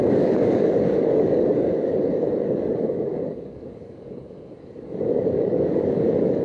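Wind rushing over a microphone inside a motorcycle helmet, with a Suzuki GS500E parallel-twin running beneath it as the bike is ridden. The rush drops for about a second and a half a little after the middle, then comes back up.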